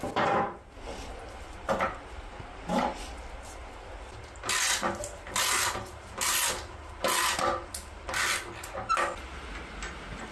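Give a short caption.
A plastic-faced hammer tapping carriage-bolt heads down into the wooden slats of a cast-iron garden bench, in short bursts of sharp taps with pauses between.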